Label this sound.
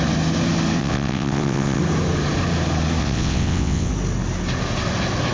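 4x4 engine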